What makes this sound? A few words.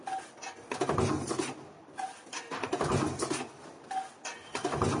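punch press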